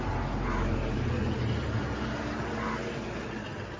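Low rumble of a motor vehicle passing by, swelling in the first couple of seconds and fading away near the end.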